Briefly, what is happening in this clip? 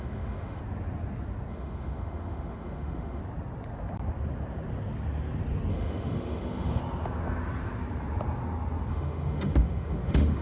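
Steady rumble of road traffic.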